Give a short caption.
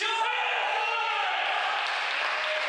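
Table tennis ball clicking off rackets and the table during rallies, under a steady din of voices.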